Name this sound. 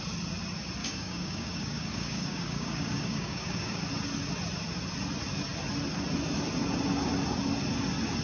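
engine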